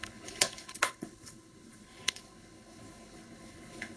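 Metal baking tray being moved and set down on the worktop: a few light knocks and clicks, the loudest about a second in, over a faint steady room hum.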